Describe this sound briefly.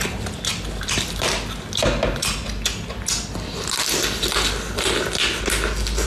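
Close-miked biting and crunching on a large cooked mantis shrimp's shell: irregular cracks and crackles as the shell gives under the teeth.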